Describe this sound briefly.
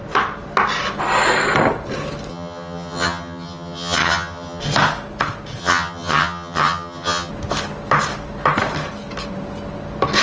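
Chef's knife slicing zucchini on a plastic cutting board. A few scattered knocks come first.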